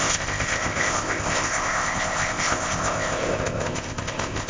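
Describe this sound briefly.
Mazda 13B peripheral-port rotary engine running under load on the road, its revs rising and falling.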